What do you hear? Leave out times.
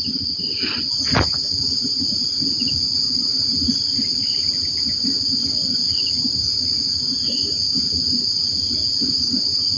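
A steady, shrill chorus of insects holding one high pitch without a break. Over it are a few sharp knocks.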